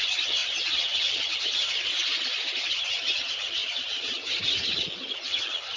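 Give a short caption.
A steady chorus of many birds chirping.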